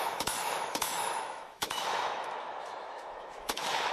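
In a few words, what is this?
rifle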